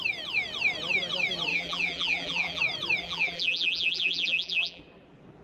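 An electric motorcycle's anti-theft alarm siren set off from its remote: a run of falling whoops, about four a second, changing to a faster up-and-down warble before cutting off suddenly about four and a half seconds in.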